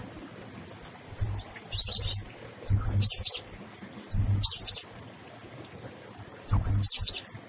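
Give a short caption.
Java sparrow of the wingko colour variety singing.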